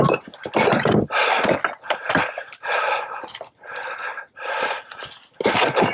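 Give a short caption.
Footsteps crunching and scraping on loose rocks.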